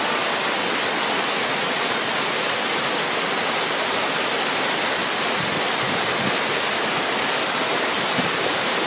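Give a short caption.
Steady rush of fast-flowing river water, an even noise with no pauses.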